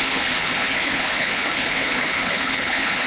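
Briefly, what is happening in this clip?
Band sawmill running steadily: a continuous machine drone with a steady whine.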